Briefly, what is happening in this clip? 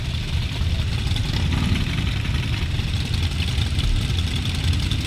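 Motorcycle engines idling in a large group of bikes, a steady low rumble with no clear revs or stops.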